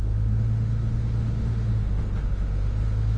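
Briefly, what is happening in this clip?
Snow-plow pickup truck heard from inside the cab, its engine running with a steady low drone that swells and eases as it moves around the lot, with a few sharp clicks.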